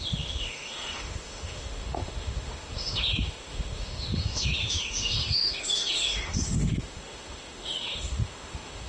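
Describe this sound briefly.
Songbirds singing in the woods: repeated short phrases of high chirping notes. Low rumbling bumps on the microphone break in now and then.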